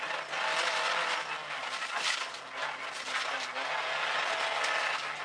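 Rally car driven hard on a gravel stage, heard from inside the cabin: the engine runs steadily under load while loose gravel and stones clatter and crackle against the underbody and wheel arches, with many sharp stone hits.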